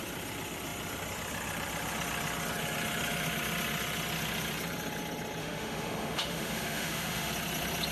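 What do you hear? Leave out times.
TYM 654 tractor's turbocharged Deutz four-cylinder diesel engine idling steadily.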